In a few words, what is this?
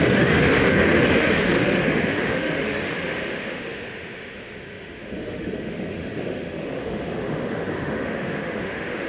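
wind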